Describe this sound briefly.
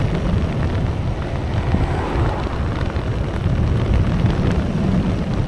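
Wind rumbling on the microphone while riding a bicycle: a steady low buffeting noise that swells and eases.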